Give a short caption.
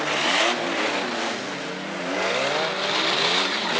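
Several demolition derby cars' engines revving up and down at once, their pitches rising and falling out of step with one another.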